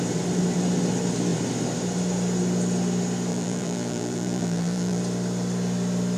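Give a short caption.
Hobart commercial dishwasher in power-down mode draining its tank: a steady motor hum from the machine, with water running out through the drain hose.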